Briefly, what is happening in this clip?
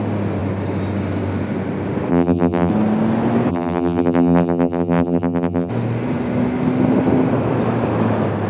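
Motorcycle engine pulling on the move, its pitch rising under acceleration and dropping back several times, over steady wind rush.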